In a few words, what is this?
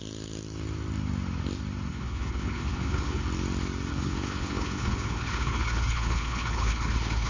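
truck engine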